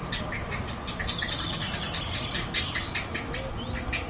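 Grey heron chicks in the nest calling to beg for food: quick runs of short ticking calls, with one drawn-out call falling in pitch about a second in.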